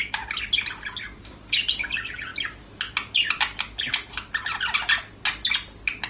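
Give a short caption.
Budgerigars warbling and chattering in long runs of rapid chirps.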